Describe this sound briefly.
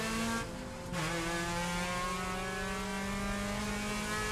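Mazda Miata race car's four-cylinder engine accelerating hard out of a corner, heard from inside the cockpit, its pitch climbing steadily.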